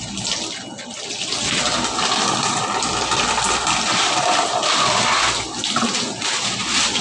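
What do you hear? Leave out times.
Kitchen tap running into a sink.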